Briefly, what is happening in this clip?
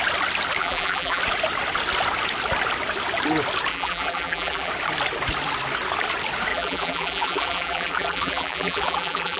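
Shallow stream running over a pebbly bed: a steady rush of flowing water.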